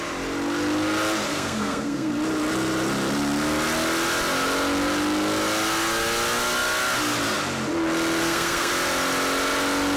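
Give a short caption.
Race car engine running loud at wide-open throttle on a chassis dynamometer during a power pull.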